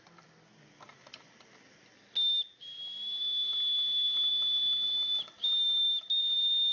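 Steam whistle on the boiler of a 70-year-old model stationary steam engine, blown to let off steam pressure. It gives a short high toot about two and a half seconds in, then a long, steady, loud high-pitched whistle broken twice by brief gaps.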